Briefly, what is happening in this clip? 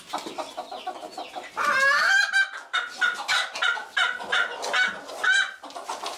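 Chickens clucking and squawking in several bouts of rapid short calls.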